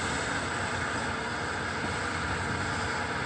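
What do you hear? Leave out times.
Diesel engine and hydraulics of a Cat tracked processor running steadily while its Southstar head swings and sets logs on a log truck, with a few faint knocks.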